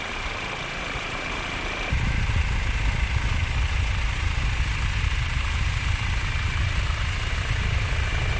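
Steady engine drone of a helicopter, with a thin high-pitched whine running through it. The low rumble grows fuller about two seconds in.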